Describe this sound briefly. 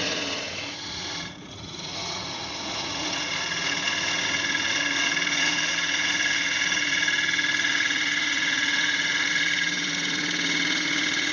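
Wood lathe spinning a large segmented wooden bowl while a hand-held turning gouge cuts its inside: a loud, steady hiss of wood being shaved.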